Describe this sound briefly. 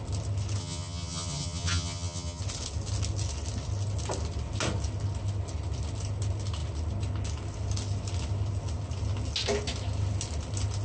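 Rice frying in a pan with a steady sizzle as it is stirred with a silicone spatula. Several sharp knocks cut through it: the spatula against the pan, and later eggs being cracked on the pan before they go into the rice.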